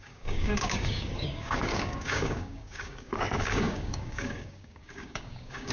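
Jets of buffalo milk squirting into a steel bucket during hand milking: a series of irregular hissing spurts, the strongest about half a second in and about three and a half seconds in, fading toward the end.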